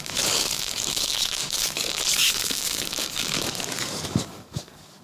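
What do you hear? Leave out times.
Foil wrapper of an Upper Deck Marvel Platinum trading-card pack crinkling and tearing as it is opened by hand.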